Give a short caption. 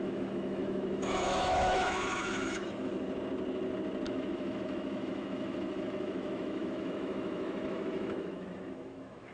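RIDGID wet/dry shop vacuum switched on, its motor starting suddenly and running with a steady whine.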